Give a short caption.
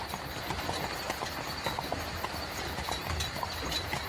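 Horse-drawn carriage: horse hooves clip-clopping over the steady low rumble of rolling cart wheels, with a few sharper knocks.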